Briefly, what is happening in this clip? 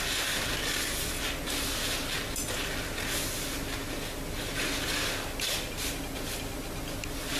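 Paper towel crinkling and rustling as gloved hands wipe it along a steel knife blade, in irregular soft strokes.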